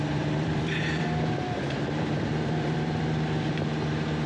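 Volkswagen Grand California camper van's diesel engine pulling under load up a steep grade, a steady drone heard from inside the cab.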